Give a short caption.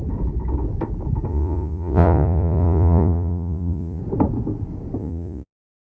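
A crab pot carrying a GoPro goes over the side of a boat.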